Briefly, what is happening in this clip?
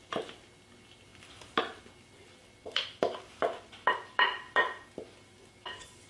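Wooden spoon scraping and knocking against a mixing bowl while thick batter is spooned out into a cast iron loaf pan: sharp knocks with a brief ring, a few scattered ones.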